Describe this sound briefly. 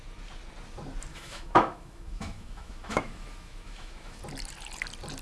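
A few sharp knocks of a glass tumbler and bottle on a wooden table.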